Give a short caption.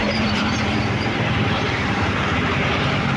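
Road traffic passing close by.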